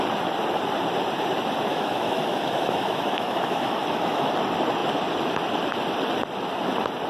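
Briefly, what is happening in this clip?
Muddy floodwater rushing over a flooded stream crossing, with a few sharp ticks.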